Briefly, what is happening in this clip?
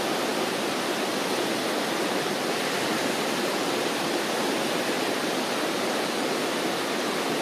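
Fast-running river rushing steadily, running high and fast with snowmelt.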